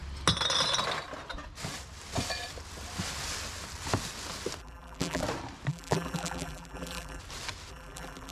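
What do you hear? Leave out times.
Empty glass bottles clinking and knocking against each other in a plastic wheelie bin as gloved hands rummage through them: many short, ringing clinks at irregular intervals.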